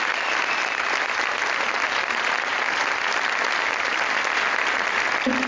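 Sustained applause, many hands clapping at a steady level.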